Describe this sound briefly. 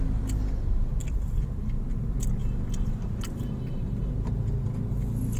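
Honda Mobilio's cabin as the car drives slowly in city traffic: a steady low engine and road rumble.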